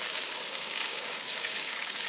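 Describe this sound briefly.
Food sizzling in hot oil in a frying pan on a small gas camp stove, a steady hiss that eases slowly.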